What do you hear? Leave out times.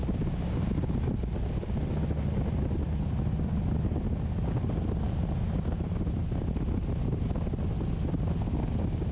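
Harley-Davidson V-twin motorcycle engine running steadily while riding at cruising speed, with wind rushing past the microphone.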